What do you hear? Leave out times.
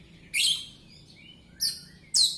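Caged jalak rio-rio (myna) singing in full voice.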